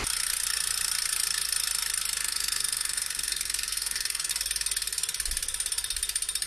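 Bicycle freehub ticking: the pawls clicking in a fast, even run as the trainer's cassette freewheels, with a low hum underneath.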